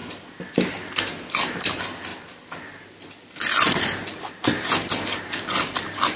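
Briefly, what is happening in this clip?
A person chewing mouthfuls of rice and chicken curry eaten by hand: faint, irregular close-up chewing and biting sounds.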